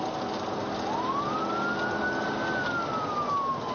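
Police siren wailing over the road and engine noise of a moving cruiser: a steady tone that about a second in rises in pitch, holds briefly, then slowly falls.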